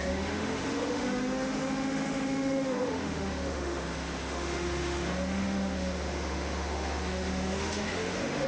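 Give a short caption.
Forklift engine running, its pitch rising and falling several times as it lifts a full bulk bag.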